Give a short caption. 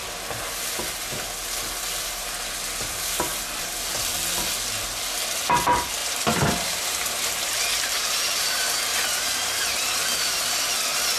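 Sliced mushrooms and onions sizzling steadily as they fry in a wok.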